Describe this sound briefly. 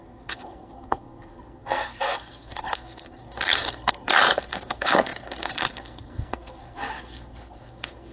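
Trading cards being flipped and slid against one another in the hands.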